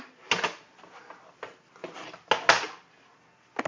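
Handling noise: a few short knocks and rubs, the louder ones about half a second in and around two and a half seconds in, and a quick pair of clicks near the end.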